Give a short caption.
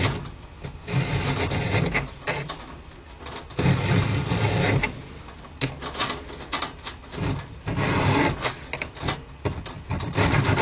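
A hand file rasping across the cutters of a full chisel saw chain, square-filing the teeth.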